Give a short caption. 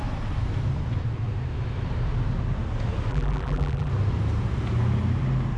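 City street traffic.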